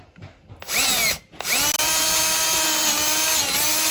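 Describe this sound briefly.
Cordless drill spinning up briefly.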